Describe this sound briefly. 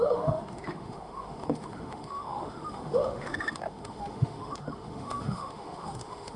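Rainbow lorikeets feeding at close range, giving short, scratchy chattering calls at irregular intervals. Sharp taps come now and then as they peck at the seed on the wooden tray.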